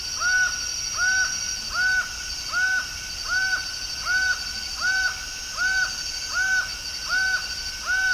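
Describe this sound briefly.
Laughing falcon (acauã) singing.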